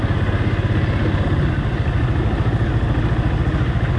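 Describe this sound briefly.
Vehicle engine running steadily at low speed through a narrow street, with the hum and mixed noise of nearby traffic and street life.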